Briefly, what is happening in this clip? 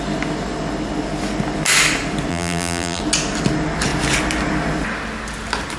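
Clear plastic clamshell berry punnets being handled and opened on a counter: a few light plastic clicks and taps.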